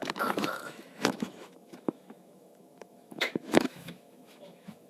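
Scattered thumps and rustling of bedding and plush as a boy wrestles a large stuffed toy dog on a bed close to the microphone. A cluster of knocks comes at the start, and the sharpest thump a little under four seconds in.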